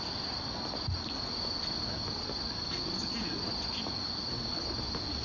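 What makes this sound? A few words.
cricket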